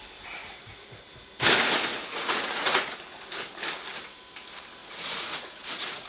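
Foil (mylar) balloon crinkling and rustling as it is handled, starting suddenly about one and a half seconds in and going on in irregular crackles.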